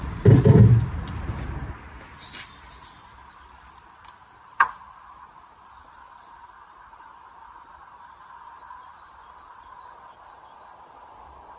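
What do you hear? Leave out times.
A wooden stable door is swung open.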